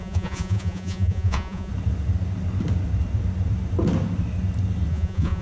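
A large aluminium pot of halved corn cobs boiling over a burner: a steady low rumble, with a few short knocks and clinks as the cobs are shifted in the pot, the loudest about four seconds in.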